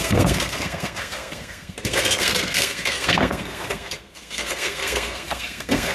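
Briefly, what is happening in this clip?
Shovels scraping and scooping through wet sewage sludge, with splashing and slapping of the muck, in irregular strokes.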